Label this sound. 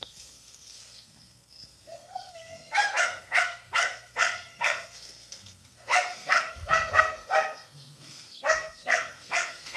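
dog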